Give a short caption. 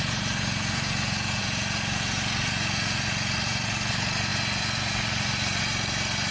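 Engine of a rotary tiller converted into a ride-on tractor, running steadily while it tills soil.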